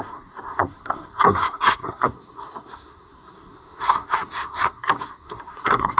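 Irregular knocks, taps and scrapes of a just-caught trout and gear being handled in a fishing kayak, in two clusters with a short lull about two and a half seconds in.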